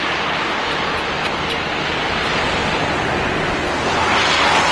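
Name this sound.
jet airliner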